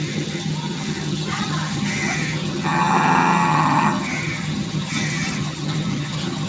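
A cow mooing once, a single call of about a second and a half starting about two and a half seconds in, with crows cawing again and again around it.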